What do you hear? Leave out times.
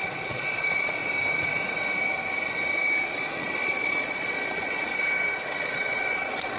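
H0 model train running along the track: a steady high-pitched motor whine over rolling wheel noise.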